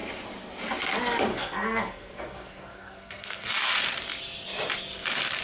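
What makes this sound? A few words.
pellets pouring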